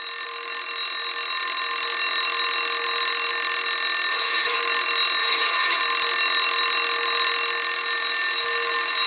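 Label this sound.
alarm clock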